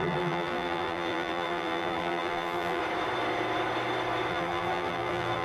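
Nardini Mascote MS-1440E engine lathe starting up: a sudden loud clunk as the spindle engages, then the geared headstock runs on steadily with a constant mechanical hum and several steady tones.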